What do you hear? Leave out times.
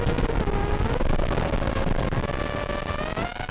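FPV racing quadcopter's brushless motors (Racerstar BR2205 2300KV) spinning 3-blade 5-inch props, a loud whine whose pitch follows the throttle.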